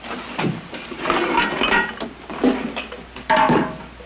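Scattered knocks and clinks of household items being picked up and moved, some with a short metallic ring.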